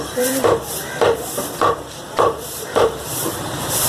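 Butcher's cleaver chopping meat on a wooden tree-stump block: six sharp strikes, evenly spaced a little over half a second apart, stopping about three seconds in.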